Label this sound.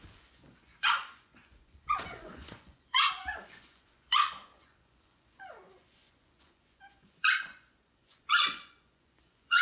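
dog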